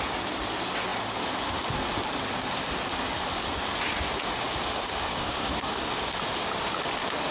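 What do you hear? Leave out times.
Marinated steaks and sausages sizzling on the grate of a charcoal grill: a steady sizzle with scattered small pops and crackles.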